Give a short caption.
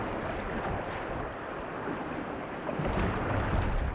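Rushing river water around a kayak, a steady loud wash.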